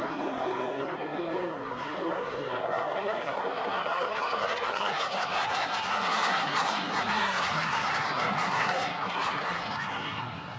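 F-16 Fighting Falcon jet flying past, its engine making a loud, rushing jet noise. The noise grows harsher and higher partway through as the jet comes closest, then eases off near the end.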